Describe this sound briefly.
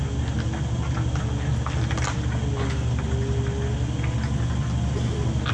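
Zamboni ice resurfacer driving up, its engine running with a steady low rumble and a fainter whine that rises and falls in pitch, with a few scattered clicks.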